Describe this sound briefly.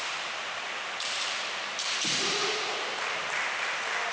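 Kendo sparring.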